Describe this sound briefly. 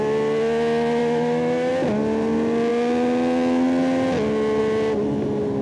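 Yamaha MT-09 SP's 847 cc CP3 inline three-cylinder engine through an Akrapovic carbon racing exhaust, ridden hard.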